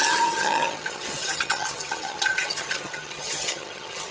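Perforated metal skimmer touching a metal kadai as boiled water spinach is scooped out of its water. The kadai gives a faint ringing that dies away in about the first second, followed by a few light taps that each ring briefly.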